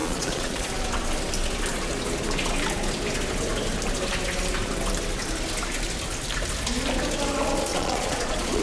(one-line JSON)
{"title": "Estr. do Convento, Tomar, Portugal - Convento de Cristo Fountain", "date": "2017-09-20 17:32:00", "description": "Convento de Cristo in Tomar. Hall with fountain on the center, water running, people walking and talking resonating in the space. Recorded with a pairt of Primo 172 in AB stereo configuration onto a SD mixpre6.", "latitude": "39.60", "longitude": "-8.42", "altitude": "115", "timezone": "Europe/Lisbon"}